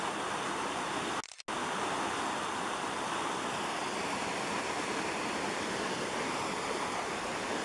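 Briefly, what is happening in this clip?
Woodland brook water running over rock ledges and small cascades.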